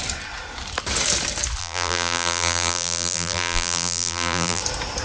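Ingredients going into a hot pot of browned ground meat and tomato paste: a low sizzle with light clinks, and two hissing swells about two and nearly four seconds in.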